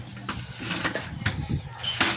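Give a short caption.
Handling noise from a wooden rifle stock being picked up and moved about on a wooden workbench.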